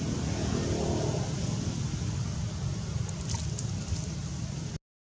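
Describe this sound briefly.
Steady low rumbling background noise with no clear pitch or rhythm.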